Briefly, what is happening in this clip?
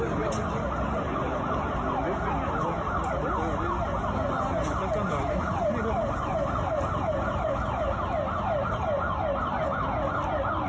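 Siren sounding a rapid yelp.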